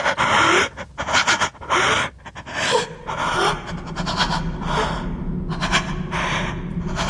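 A person gasping and panting for breath in short, ragged breaths. A low steady drone comes in underneath about halfway through.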